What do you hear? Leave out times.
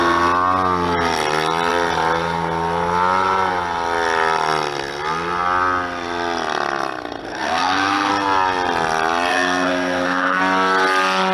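DLE-111 twin-cylinder two-stroke gasoline engine and propeller of a 107-inch Pilot Edge aerobatic model airplane. Its pitch rises and falls over and over as the throttle is worked through 3D manoeuvres and hovering.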